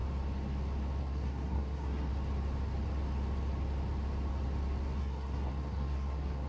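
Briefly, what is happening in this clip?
Cessna 172's piston engine and propeller droning steadily in cruise, heard inside the cabin, with a deep low hum and airflow hiss over it.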